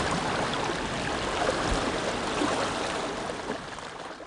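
Shallow seawater washing and trickling over rocks, a steady noisy wash that fades out near the end.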